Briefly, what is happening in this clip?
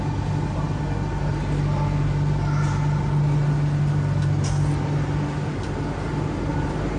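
Steady low mechanical hum with a faint constant whine above it.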